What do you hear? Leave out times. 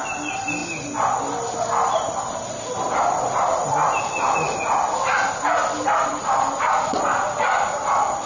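A steady high-pitched insect drone.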